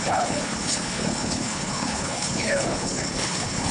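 Indistinct background chatter of people talking, with a couple of short voice-like falling calls standing out.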